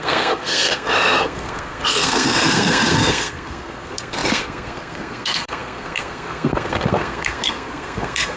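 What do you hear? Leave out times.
A man slurping instant ramen noodles in broth from a spoon in long, noisy sucks.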